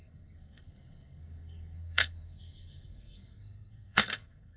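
Small metal jewelry pieces clicking as they are set down in a hard tray: a sharp click about two seconds in, a quick double click about four seconds in, and a fainter tick just before the end.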